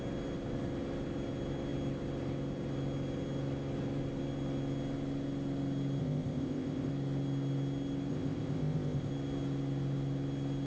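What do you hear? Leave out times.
Beechcraft Bonanza's piston engine and propeller at full takeoff power during the takeoff roll, a steady drone at an even pitch.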